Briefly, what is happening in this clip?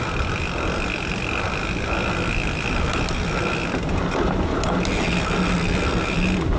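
Mountain bike rolling along a dirt trail.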